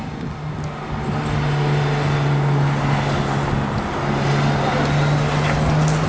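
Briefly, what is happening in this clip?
Street traffic.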